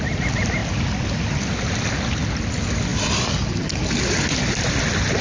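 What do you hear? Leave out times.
Riverbank ambience: a steady low rumble with water sounds in shallow water.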